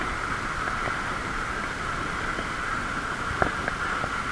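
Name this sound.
bicycle bell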